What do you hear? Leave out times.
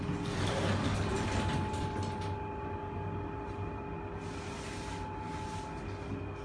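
1998 Schindler freight lift heard from inside the car.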